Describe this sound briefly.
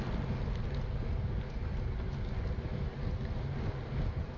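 Steady wind rush and low road rumble on a bike-mounted action camera's microphone while riding a bicycle on a paved path, with a few sharp clicks spread through.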